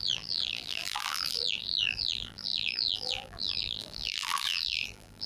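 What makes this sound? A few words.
pigeon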